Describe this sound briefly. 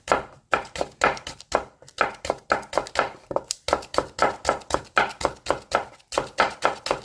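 Chef's knife finely julienning stacked layers of daepa (Korean leek) on a bamboo cutting board.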